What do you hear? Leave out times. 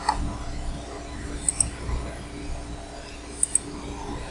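Computer mouse clicking.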